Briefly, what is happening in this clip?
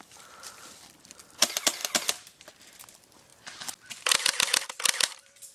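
Airsoft rifle firing strings of rapid, sharp snapping shots in three clusters.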